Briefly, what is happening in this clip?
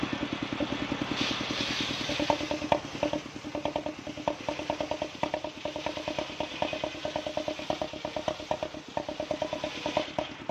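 Engine-driven circular saw bench running, its engine chugging steadily with rapid, even pulses.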